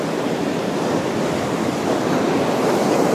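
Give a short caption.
Ocean surf breaking and washing up the beach: a steady rushing that swells and eases with the waves.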